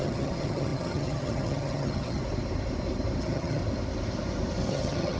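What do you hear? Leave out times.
Diesel-electric freight locomotive rolling slowly past, its engine giving a steady low rumble with a few sharp clicks.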